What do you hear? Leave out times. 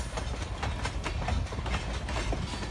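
Freight train's hopper cars rolling steadily past: a constant low rumble of steel wheels on rail.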